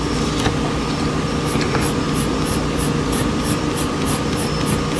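Shading strokes rubbed onto drawing paper: a faint, even scratching of quick back-and-forth strokes, about three a second from about two seconds in.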